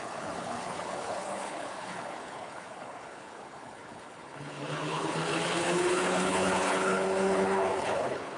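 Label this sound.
sports car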